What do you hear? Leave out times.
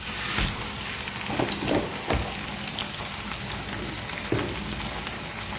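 Egg-soaked bread sizzling as it fries in melted butter in a nonstick frying pan over a low flame.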